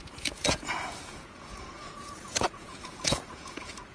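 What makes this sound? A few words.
rooster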